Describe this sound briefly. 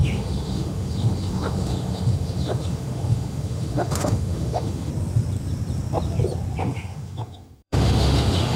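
A hen and her chicks heard faintly: low clucks from the hen among many short, high peeps from the chicks, with a few light ticks.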